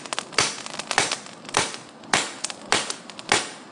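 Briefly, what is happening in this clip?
Hand hammer striking red-hot rebar on a half-inch mild steel plate used as an improvised anvil, forging the bar.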